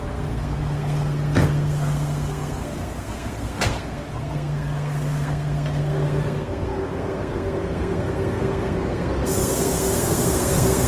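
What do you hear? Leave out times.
KTX high-speed train sounds.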